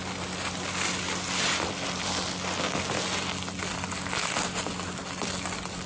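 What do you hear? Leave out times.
Bubble wrap crinkling and crackling as it is handled and unwrapped by hand, in fits and starts with sharper crackles here and there.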